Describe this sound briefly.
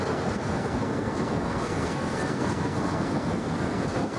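Empty double-stack intermodal well cars rolling past at track speed: a loud, steady rumble of steel wheels on rail, with a continual run of clicks as the wheels pass over rail joints.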